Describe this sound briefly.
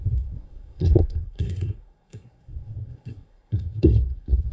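Irregular light clicks and taps of small metal parts on a Penn International II 50T reel's side plate as the dogs are set in place and worked with a small screwdriver, among dull knocks and rubbing from hands handling the plate on the bench.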